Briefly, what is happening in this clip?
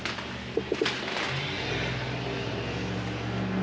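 Road traffic.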